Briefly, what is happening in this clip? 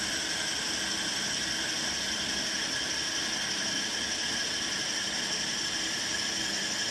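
EMCO Turn 340 CNC lathe running a turning job.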